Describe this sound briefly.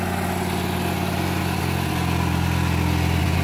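New Holland 5620 tractor's diesel engine running hard while working a 10-foot rotavator through hard ground.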